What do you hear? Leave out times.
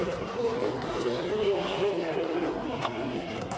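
Stick-welding arc crackling and hissing as a 7018 cap pass is run on a steel pipe at a deck penetration.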